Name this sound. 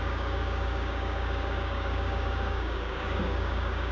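excavator engine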